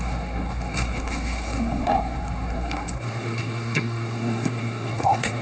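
Small cardboard box handled and turned over in the hands: light scrapes and a few sharp taps, the loudest about one and a half seconds in and twice more near the end, over a steady low hum.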